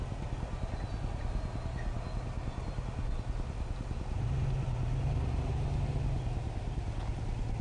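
A vehicle engine runs nearby with a steady low rumble that swells for a couple of seconds about halfway through.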